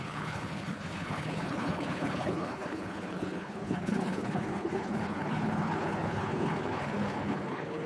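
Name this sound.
vehicle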